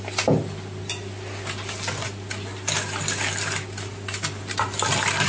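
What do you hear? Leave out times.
Hand-baking sounds over a low steady hum: a few light clicks and soft stirring in a bowl.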